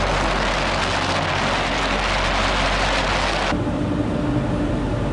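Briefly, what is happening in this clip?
Wind and sea rushing past a warship's deck under way, a loud even hiss.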